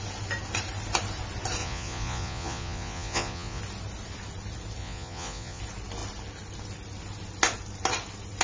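Spinach gravy sizzling in a pan while a steel spoon stirs freshly added paneer cubes into it. The spoon knocks and scrapes against the pan now and then, sharply right at the start and a few more times later on.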